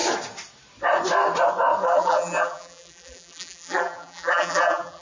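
A dog barking: a quick run of about six barks, then two more barks a second or so later.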